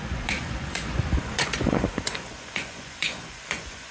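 Yellow plastic peg hammer striking a metal tent peg, driving it into the ground: sharp, clicky taps, about two a second.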